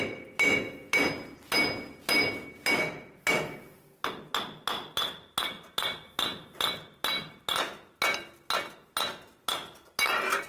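Small sledgehammer striking a Ram 1500's front wheel hub and bearing assembly to drive it out of the steering knuckle, where it is stuck. Sharp metal-on-metal blows with a ringing note, about two a second, then after a brief pause about midway, a faster run of blows with a higher-pitched ring.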